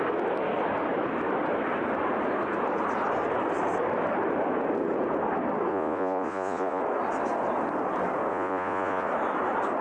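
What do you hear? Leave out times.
A formation of BAE Hawk T1 jets with Adour turbofan engines flying past, giving steady, loud jet engine noise.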